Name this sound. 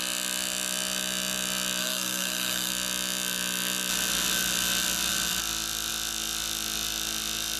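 steam engine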